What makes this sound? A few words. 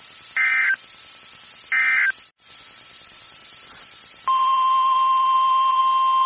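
alert tone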